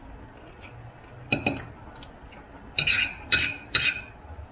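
Knife and fork clinking and scraping on a dinner plate while cutting food. Two light clinks come about one and a half seconds in, then three sharper scrapes about half a second apart near the end.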